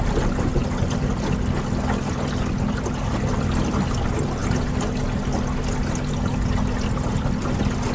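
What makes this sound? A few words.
trolling motor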